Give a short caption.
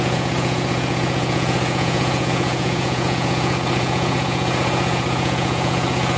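Band sawmill running steadily as its blade saws along a log: a constant low machine drone that holds unchanged throughout.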